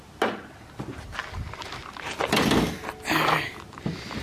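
Carbon-fiber car hood being lowered and pushed shut by hand: a sharp click about half a second in, then a heavy thunk about halfway through as the hood comes down.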